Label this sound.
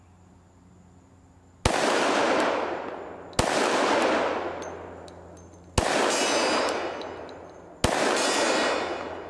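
pistol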